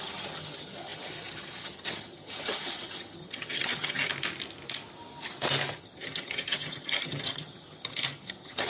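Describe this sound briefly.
Frozen raspberries being handled, knocking and clicking against a plate and rustling in a plastic bag: irregular hard little clicks and taps with crinkling plastic.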